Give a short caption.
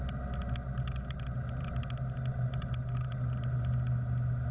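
Motorcycle engine running steadily while riding in traffic, under constant wind and road noise.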